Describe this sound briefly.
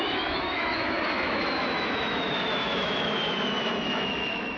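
B-52 bomber's eight jet engines passing at full power.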